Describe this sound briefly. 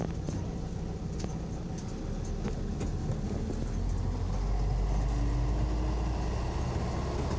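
Inside a DMV, a dual-mode bus/rail vehicle.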